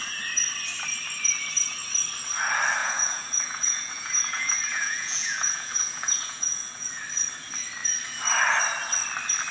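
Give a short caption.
Outdoor ambience: a steady, high-pitched insect trill with birds singing in falling phrases.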